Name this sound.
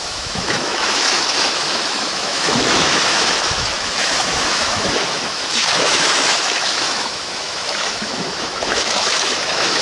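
sea waves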